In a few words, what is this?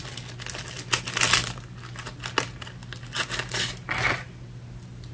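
packaging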